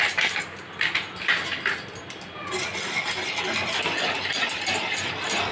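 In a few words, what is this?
whisk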